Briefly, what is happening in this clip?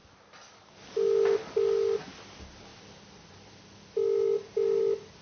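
Telephone ringback tone heard through a smartphone's speaker while an outgoing call rings.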